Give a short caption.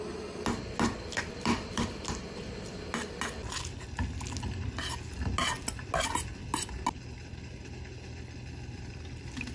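A cooking utensil clicking against cookware as food is stirred.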